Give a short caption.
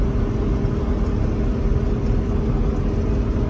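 John Deere 6600 combine running steadily while harvesting soybeans, heard from inside its cab: engine and threshing machinery in a constant loud drone with a steady hum.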